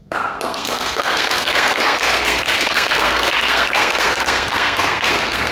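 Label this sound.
applause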